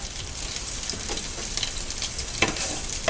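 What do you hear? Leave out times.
Ground beef and chorizo sizzling in hot grease in a frying pan, with a spatula scraping and tapping against the pan now and then as the meat is scooped out.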